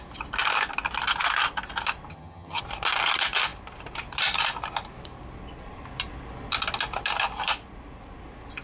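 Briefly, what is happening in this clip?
Plastic toy ambulances being handled: many small clicks and knocks of hard plastic against fingers and against each other.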